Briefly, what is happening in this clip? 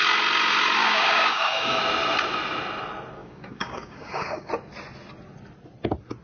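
Drill press boring a hinge-cup hole in red oak with a Forstner-type bit.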